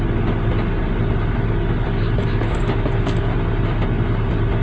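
A steady low mechanical hum with a faint hiss, like a small motor running, with a few light clicks a little past halfway.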